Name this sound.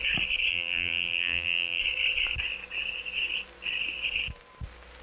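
pen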